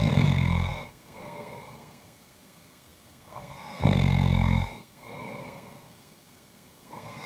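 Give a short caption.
A person snoring in an even rhythm.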